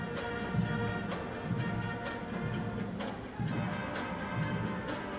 Nengren St., Xindian Dist., New Taipei City - Pipe Band
Pipe Band, High School pipe band practice
Zoom H4n + Rode NT4